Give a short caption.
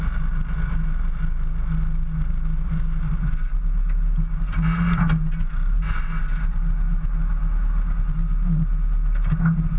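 Off-road 4x4's engine running steadily as it drives through deep snow.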